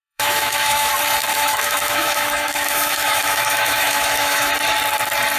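A rotisserie barbecue's spit motor humming steadily, with meat sizzling and crackling over charcoal as a steady hiss beneath it.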